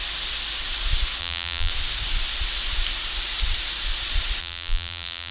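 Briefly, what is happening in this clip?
Steady hiss of a desk microphone's background noise.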